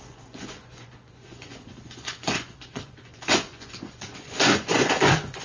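Packaging being handled and rustled as a parcel is unpacked by hand, in a few short bursts, the loudest ones near the end.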